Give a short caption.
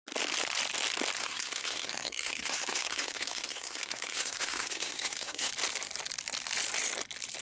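Loud, dense crinkling and crackling of hands handling something right at a small lavalier microphone.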